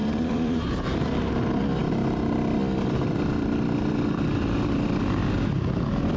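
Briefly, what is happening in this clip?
Dirt bike engine heard from the bike itself, revving up and dropping back again and again as the throttle is opened and closed.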